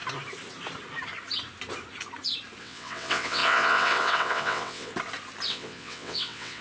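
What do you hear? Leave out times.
Young chickens peeping over and over: short, high calls that fall in pitch.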